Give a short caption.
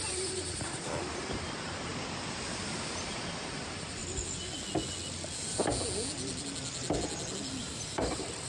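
Steady outdoor paddy-field ambience.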